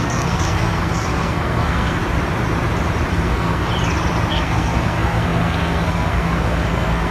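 Birds chirping in short, high calls several times over a steady outdoor rush of background noise with a low hum.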